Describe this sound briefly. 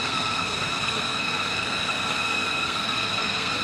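B-2 Spirit's jet engines (General Electric F118 turbofans) running at idle: a steady high-pitched turbine whine of several tones over a rushing roar, shifting slightly in tone a few times.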